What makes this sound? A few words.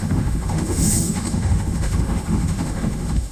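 car engine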